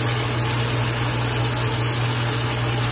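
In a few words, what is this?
frying bacon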